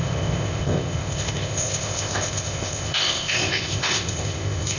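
Light knocks and metallic clinks of pump parts being handled on a steel workbench: one dull knock about a second in, then a few sharper clicks around three to four seconds in, over a steady low hum.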